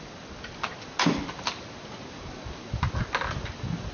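A sharp metallic clack about a second in, then a cluster of lighter clicks and knocks around three seconds in, from shooters handling bolt-action military rifles on the firing line.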